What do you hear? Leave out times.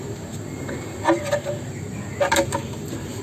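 A clay cooking stove (chulha) scraping roughly on a concrete floor as it is shifted by hand.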